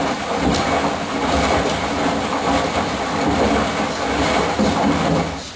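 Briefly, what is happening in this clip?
Candy GO4 1274 LH GrandO Plus front-loading washing machine tumbling wet laundry in its final rinse: the drum turns while water sloshes and the clothes drop against the drum with irregular thuds.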